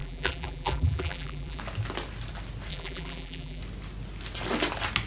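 Homemade slime with wet tissue paper mixed into it, squeezed and stretched by hand: faint soft crackles and squelches, growing busier near the end.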